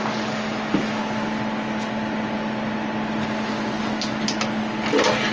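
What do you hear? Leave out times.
A newly built desktop PC humming steadily as it restarts after the RAID setup is saved. Scattered clicks and knocks sound over the hum.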